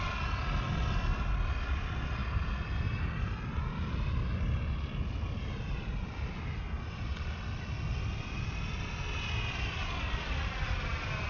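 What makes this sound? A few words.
RC airplane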